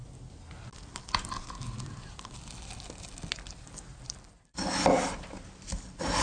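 A chef's knife cutting through raw peeled potatoes on a wooden cutting board: three crunchy slicing strokes about a second apart, starting about four and a half seconds in, the last just at the end. Before that, only faint scrapes and light clicks of a spoon in a glass baking dish.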